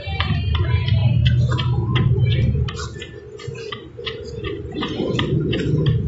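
A two-week-old pug puppy suckling milk from a syringe fitted with a teat: quick, irregular wet clicks and smacks from its mouth, over a steady low hum.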